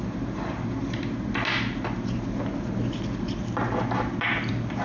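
Large plastic lacing beads clicking against each other and the tabletop as they are handled and threaded onto a cord: three short, sharp clicks spaced a second or two apart.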